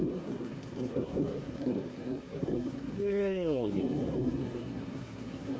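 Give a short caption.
Thunder rumbling continuously over heavy rain falling on wet pavement.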